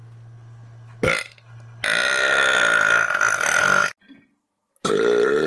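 A man belching loudly: one long belch lasting about two seconds, then after a short pause another long one starts near the end. Before it, a low steady hum and a single sharp knock.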